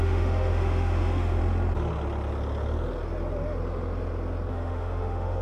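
Vehicle engines idling with a steady low hum, the tone shifting slightly about one and a half seconds in and again a second later.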